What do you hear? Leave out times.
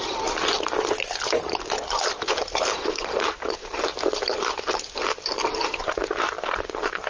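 Close-miked crunching and chewing of crispy fried chicken wings dipped in melted cheese: a dense run of sharp, crackling bites, a little sparser in the later part.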